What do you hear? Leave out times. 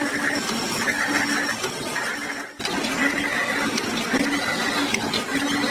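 Automatic wire mesh welding machine running.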